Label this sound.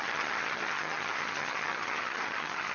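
applause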